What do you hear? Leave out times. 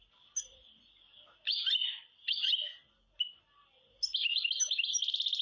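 Domestic canaries singing and chirping in a string of short high-pitched phrases.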